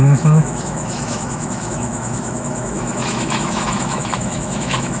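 Steady, high-pitched insect drone, heard faintly inside a car over a low steady hum. A brief murmured voice sounds at the very start, and a few faint clicks come later.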